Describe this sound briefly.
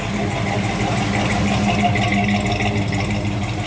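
Engines of custom hot rods and lowered classic pickups running at low speed as the vehicles drive slowly past one after another, a steady low engine note throughout.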